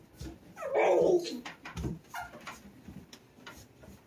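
A single short cry that falls in pitch, about a second in, with soft scattered taps around it.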